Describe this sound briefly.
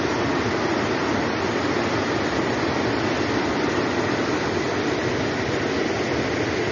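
Steady rushing of river water pouring over a concrete weir.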